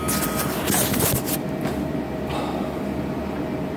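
Rustling and handling noise from the recording phone being moved, with two sharp knocks about a second in, over a faint steady electrical hum.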